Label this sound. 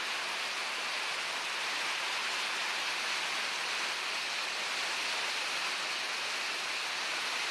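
water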